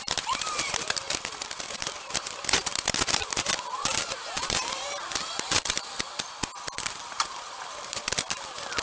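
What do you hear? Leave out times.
Pine timber being cut by hand with a hacksaw in a wooden miter box.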